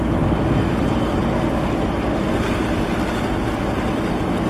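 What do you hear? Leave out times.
Steady low hum of a ship's engine carried across open harbour water, under wind buffeting the microphone and the wash of water.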